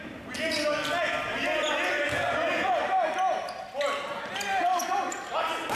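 Indistinct voices calling out in a large gym, over a basketball bouncing on the hardwood court and scattered short knocks.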